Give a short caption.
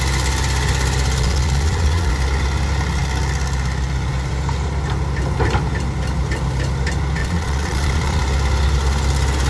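Diesel engine of a Caterpillar tracked excavator running steadily as it digs soil, with a steady high whine over the engine.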